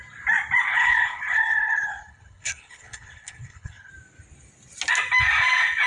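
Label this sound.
rooster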